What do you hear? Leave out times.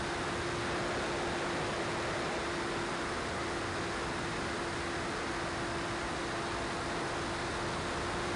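E-Flite Splendor's electric motor and propeller running at a steady pitch in flight, heard from on board, with heavy wind rush over the microphone.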